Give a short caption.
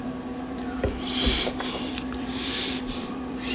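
A person breathing close to the microphone.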